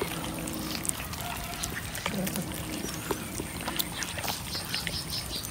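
A group of cats eating a whole cooked chicken: many small wet clicks of chewing and tearing at the meat. A few low growls sound at the start, about two seconds in, and near the end.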